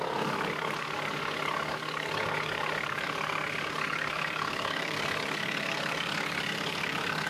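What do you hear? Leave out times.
Woodland Mills WC46 PTO-driven wood chipper running off a compact tractor while chipping fed branches: a steady machine drone from the tractor engine and spinning flywheel, with a rough grinding rasp of wood being cut.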